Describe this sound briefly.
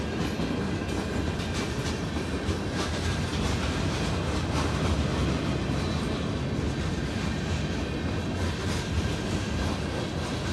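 Freight cars of a passing train rolling through a road crossing: boxcars and tank cars with a steady rumble, the wheels clicking over the rail joints.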